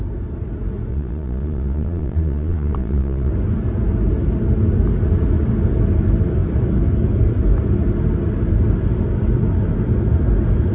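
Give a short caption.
Road noise of a moving car heard from inside the cabin.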